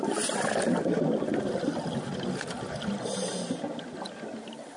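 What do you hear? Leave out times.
Scuba diver breathing through a regulator underwater.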